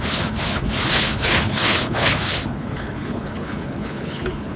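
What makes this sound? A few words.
scrub brush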